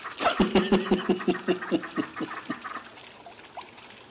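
A man's hearty laugh: a quick run of about a dozen pulses over two seconds, loud at first and trailing off. A faint hiss like trickling water lies underneath.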